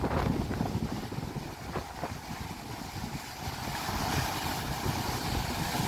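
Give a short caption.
Sea waves breaking and washing over a rocky shore, the surf rising and falling in surges, with wind buffeting the microphone.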